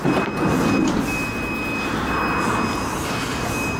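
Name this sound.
sliding door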